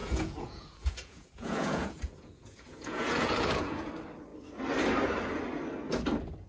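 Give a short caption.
Sliding metal storm shutter (amado) panels being run along their track.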